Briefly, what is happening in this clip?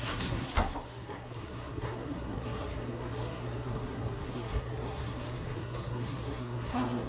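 A steady low mechanical hum, broken by a few brief knocks and clatters of kitchen work.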